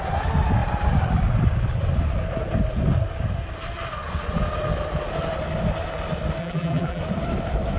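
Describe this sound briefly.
Pro Boat Blackjack 42 RC catamaran running on 8S.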